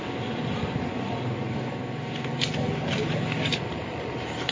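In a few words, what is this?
craft knife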